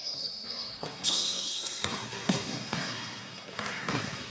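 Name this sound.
basketball game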